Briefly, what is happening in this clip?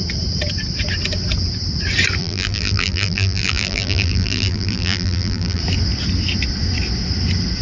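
Steady high-pitched drone of forest insects.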